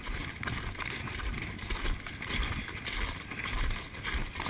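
Footsteps crunching irregularly on glacier ice while walking, with wind rumbling on the microphone.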